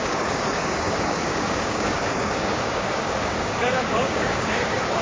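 Steady rush of flowing stream water, with faint voices about two-thirds of the way through.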